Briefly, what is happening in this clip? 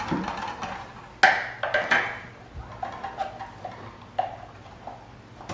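Plastic Cush Core tire levers clacking and scraping against a mountain bike rim as a tight Maxxis DHR II tire bead is levered over it with a Cush Core insert inside.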